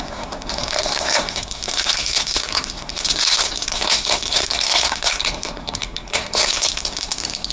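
Shiny foil blind bag crinkling as it is handled and torn open by hand: an irregular run of crackles and rips with several sharper snaps.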